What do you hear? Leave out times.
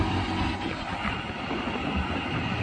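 Massey Ferguson 9500 Smart tractor's diesel engine running steadily as it pulls a trenching machine across the field.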